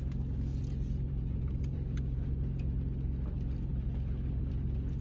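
Steady low hum of a car idling, heard from inside the cabin, with a few faint clicks.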